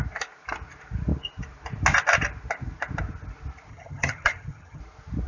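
Handling of a plastic toy remote-control transmitter as its metal rod antenna is fitted: dull low thumps with scattered sharp plastic clicks and rattles, including a cluster of clicks about two seconds in and two more a little after four seconds.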